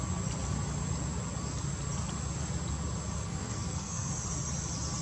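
Insects trilling steadily in the trees, a thin high whine, with a second pulsing trill joining about three and a half seconds in, over a low steady rumble.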